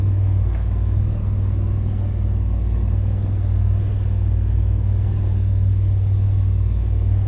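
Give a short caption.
DeLorean DMC-12's PRV V6 idling steadily through an aftermarket ceramic-coated DPI exhaust with cat-delete test pipes.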